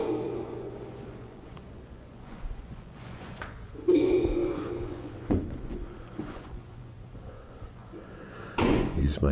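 Wooden door creaking on its hinges as it is pushed open: a drawn-out creak at the start and a second one about three and a half seconds in, followed by a short click. A man's voice starts near the end.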